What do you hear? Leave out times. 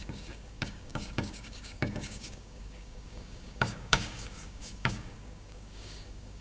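Chalk writing on a blackboard.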